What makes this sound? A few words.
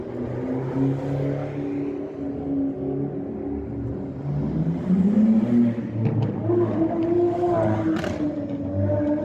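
sports car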